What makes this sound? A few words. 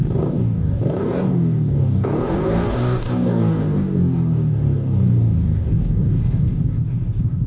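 ATV engine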